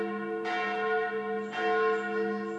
I recorded this sound at 12 o'clock on the dot in front of a church in a smaller part of town.